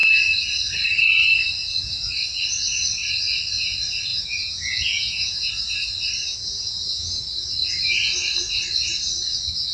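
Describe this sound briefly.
Steady, high-pitched insect chorus of crickets or cicadas, with short chirping calls coming and going over it.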